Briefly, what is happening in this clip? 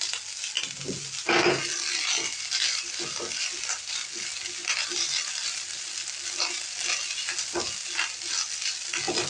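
Egg fried rice sizzling as it is stir-fried and tossed in a nonstick pan, with scraping and several loud knocks against the pan.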